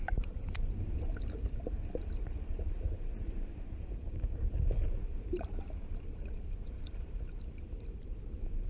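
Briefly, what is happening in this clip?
Water and wind noise on a camera riding a moving canoe.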